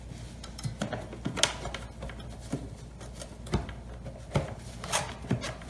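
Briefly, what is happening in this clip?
Handling sounds of gloved hands working on a small generator's fuel valve and hose: scattered clicks and light knocks.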